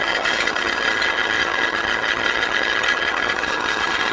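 MTZ-80 tractor's four-cylinder diesel engine idling steadily.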